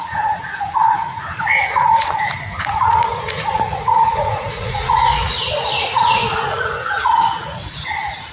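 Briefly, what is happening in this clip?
Outdoor birdsong from several unseen birds over a steady high hiss.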